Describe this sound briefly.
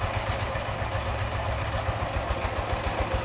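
Single-cylinder diesel engine of a two-wheeled power tiller starting after hand-cranking.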